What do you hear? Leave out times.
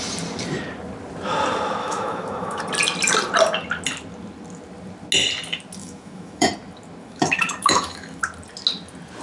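Spoon clinking and scraping against a breakfast bowl, a dozen or so separate light clinks spaced irregularly, a few of them close together.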